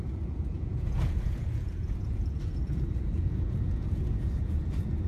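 Cabin noise inside a Boeing 747 rolling down the runway after touchdown: a loud, steady low rumble from the engines and the airliner rolling on the runway. A brief knock sounds about a second in.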